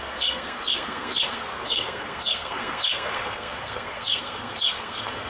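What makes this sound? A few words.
bird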